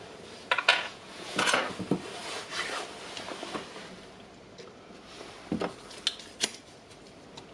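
Small tools and parts being handled and set down on a wooden workbench: scattered light clicks and knocks, with a cluster about a second or two in and another few about five and a half to six and a half seconds in.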